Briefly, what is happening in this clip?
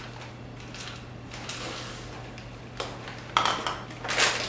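A spoon stirring chocolate chunks into thick brownie batter in a mixing bowl, in short, irregular scraping strokes.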